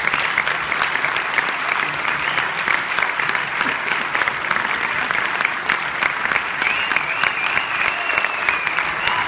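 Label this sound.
applause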